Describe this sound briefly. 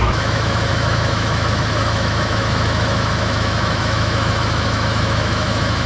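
A UAZ Patriot's engine running at a steady pitch. After a sudden drop in level, the UAZ approaches on a muddy forest track, its engine and tyres growing steadily louder, with a few short clicks along the way.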